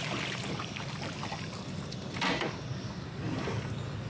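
Cast net being hauled up out of the river by hand, water dripping and pouring off the mesh, with one loud, short rush of noise about halfway through.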